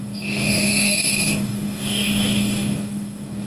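A person's breathing at a whisky glass held to the lips: two soft, airy breaths of about a second each, the first about half a second in and the second a little past halfway.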